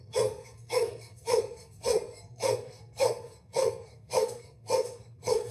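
A man doing rhythmic diaphragmatic breathing while bouncing on a mini-trampoline: short, forceful breaths about twice a second, eleven in all, breathing in on the way up and out on the way down.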